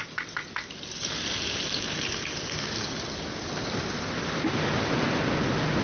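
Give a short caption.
Chopped garlic sizzling as it hits hot oil in a wok, stirred with a wooden spatula.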